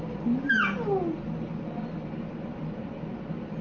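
A young child's brief high-pitched squeal, sliding sharply down in pitch, about a second in.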